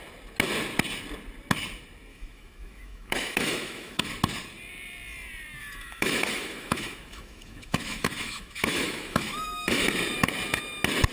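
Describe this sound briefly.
Consumer fireworks finale: multi-shot cakes and mortar tubes launching and bursting.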